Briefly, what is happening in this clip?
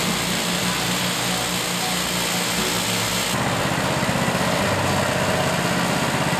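Small gasoline engine running steadily at speed.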